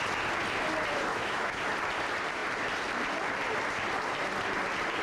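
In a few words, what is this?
applause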